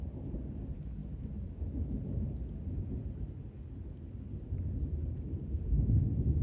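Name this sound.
thunder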